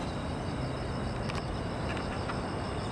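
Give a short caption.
Insects chirping in a fast, even pulse high above a steady low rumble of city traffic.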